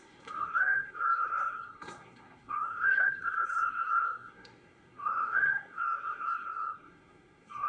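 A short two-part whistle, a quick rising note then a held steady note, repeated four times about every two and a half seconds.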